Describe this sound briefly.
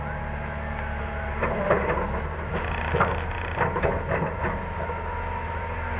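Heavy diesel machinery running steadily.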